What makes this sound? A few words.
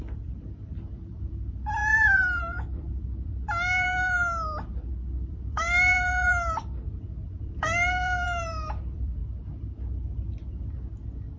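cat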